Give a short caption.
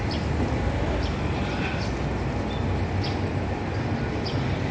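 Low, steady rumble of a diesel passenger train approaching slowly from a distance, with faint scattered ticks over it.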